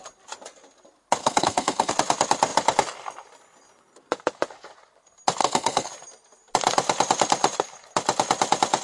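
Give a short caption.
A .50-calibre M2 Browning heavy machine gun fires at close range in long bursts of rapid shots.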